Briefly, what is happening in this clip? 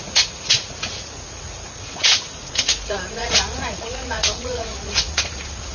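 Steady high-pitched insect chirring under a series of irregular sharp knocks, about fifteen strikes of a tool chopping wood.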